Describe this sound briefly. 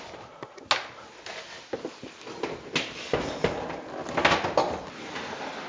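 Built-in refrigerator being pushed into its kitchen cabinet niche: irregular scraping and rumbling with several knocks as the appliance meets the cabinet.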